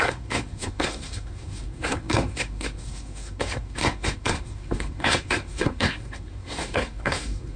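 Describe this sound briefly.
Tarot cards being shuffled by hand.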